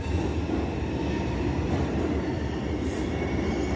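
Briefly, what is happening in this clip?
New York City subway train pulling out of a station.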